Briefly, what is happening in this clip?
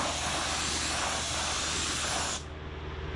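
Compressed-air gravity-feed spray gun spraying automotive primer.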